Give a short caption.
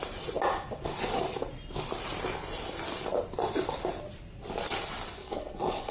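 Paper cups being slid and shuffled around on a glass tabletop, a scatter of light scrapes and taps.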